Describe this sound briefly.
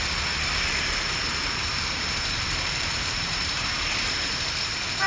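Steady street traffic rumble.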